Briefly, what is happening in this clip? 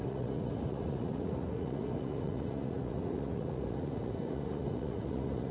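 Steady drone of an airliner in flight heard from inside the cabin: engine and rushing-air noise with a constant low hum.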